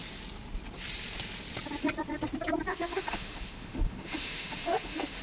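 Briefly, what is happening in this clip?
Luchi deep-frying in hot oil in a kadai, a faint steady sizzle with light clicks of a slotted metal spatula against the pan.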